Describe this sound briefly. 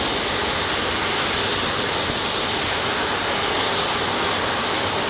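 Airbus A340-600's four Rolls-Royce Trent 500 jet engines running at taxi idle, a steady, even rush of noise without any change in level.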